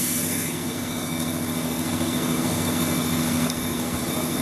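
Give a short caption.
JR East Series 211 electric train standing at the platform with its onboard equipment humming steadily.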